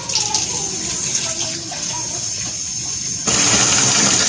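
Tap water running from a kitchen faucet into the plastic reservoir of a water filter pitcher, the flow getting louder about three and a half seconds in and stopping near the end as the tap is shut.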